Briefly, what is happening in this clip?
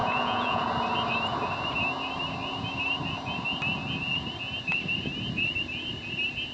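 A 1999 Camaro SS's cammed 6.0-litre V8 pulls away into the distance.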